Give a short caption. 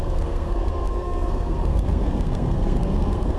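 Car in motion heard from inside the cabin: the engine and tyres make a steady low rumble, with faint tones that slowly rise and fall in pitch as the speed changes.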